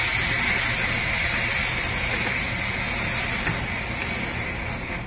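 Steam hissing out of a McCulloch MC1375 steam cleaner's boiler through its spring-loaded safety cap as the cap is held down to vent the remaining pressure. The hiss slowly weakens and stops abruptly about five seconds in, as the pressure is spent.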